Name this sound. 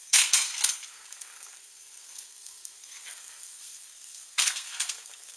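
baking pan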